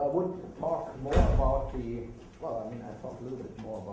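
A person talking, with one sudden loud thump about one and a half seconds in.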